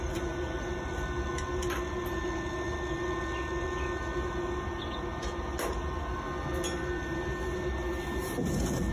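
Electric arc welding on a steel seat lock: a steady hum and hiss from the arc, broken by a sharp click about five and a half seconds in and a short louder noise near the end.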